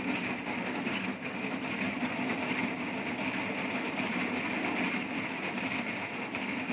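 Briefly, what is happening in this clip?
Marais micro trenching machine sawing a narrow slot into the road surface for fiber optic microduct, its cutting wheel grinding steadily through the pavement under water spray.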